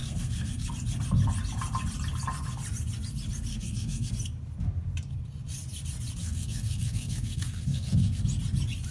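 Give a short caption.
A Thiers Issard straight razor honed on a wet 1200-grit Atoma diamond plate: rapid back-and-forth rubbing strokes, smoothing out the scratch pattern left by the 400 plate.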